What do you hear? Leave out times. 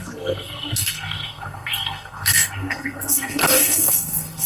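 Stainless-steel spoon and ladle clinking and scraping against a steel bowl and cooking pot as whipped cream is scooped into thick rice kheer and stirred in. There are a few sharp taps.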